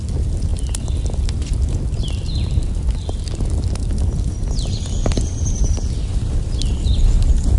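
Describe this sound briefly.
A small bird chirping.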